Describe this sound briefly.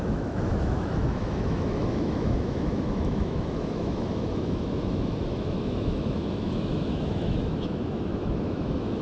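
Rushing river water running high, a loud steady noise.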